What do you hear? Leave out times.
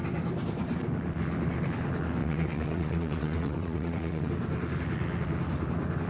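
LNER A4 Pacific steam locomotive Mallard working hard with its double Kylchap exhaust, a fast, steady chuffing that grows gradually louder as the train approaches.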